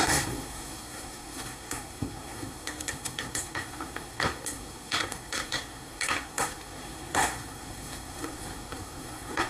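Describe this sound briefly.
Small tri-wing screwdriver clicking and ticking against screws and metal parts inside an opened MacBook Pro laptop, in scattered, irregular light clicks, some louder than others.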